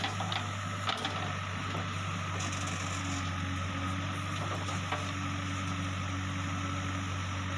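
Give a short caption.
JCB 3DX backhoe loader's diesel engine running steadily under load as the backhoe digs, with scattered knocks and clatter of soil and stones.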